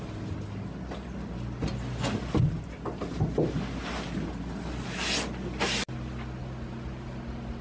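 Goats moving about in a straw-bedded wooden shed: scattered knocks, the loudest about two and a half seconds in, and two brief rustles a little after five seconds in, over a steady low hum.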